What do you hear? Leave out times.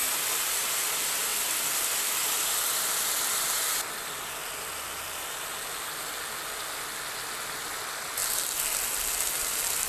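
Grated raw papaya sizzling as it fries in ghee in a kadhai.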